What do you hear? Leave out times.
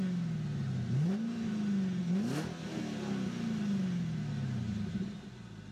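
Supercharged 6.2-litre LSA V8 of a 2015 Cadillac CTS-V Coupe revved in neutral through its dual exhaust, with the supercharger whining over the engine. It runs a string of quick blips, each rising and falling back.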